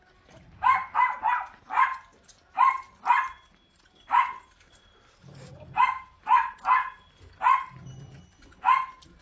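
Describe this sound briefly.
A dog barking again and again, in quick runs of two to four barks with short pauses between.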